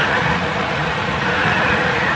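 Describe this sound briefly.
Cabin noise inside a JR Central 313 series electric train: a steady rush of air-conditioning and running noise as the train starts to pull away from a station.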